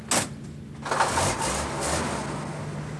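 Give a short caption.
A few light clicks.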